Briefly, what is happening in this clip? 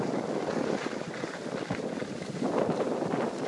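Wind rushing over the microphone of a camera carried by a moving skier, mixed with the hiss of skis sliding on packed snow.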